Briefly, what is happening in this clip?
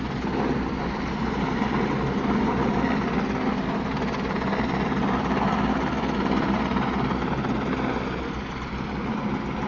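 CH-149 Cormorant search-and-rescue helicopter hovering, its rotors and engines making a steady drone.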